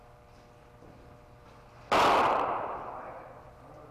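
A cricket ball's impact: one loud, sharp crack about two seconds in, with a long echoing tail off the walls of the indoor net hall.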